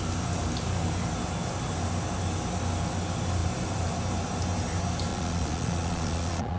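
Shower running, with water hissing out in a steady spray from a split in the shower hose where it joins the handset's metal fitting. The hose has cracked at its most stressed point, a leak that a new washer does not cure. The hiss cuts off suddenly near the end.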